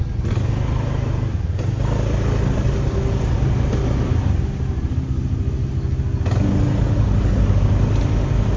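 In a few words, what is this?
rooster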